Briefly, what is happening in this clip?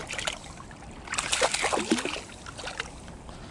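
A released fish splashing at the water's surface as it kicks away, in two bouts of splashing.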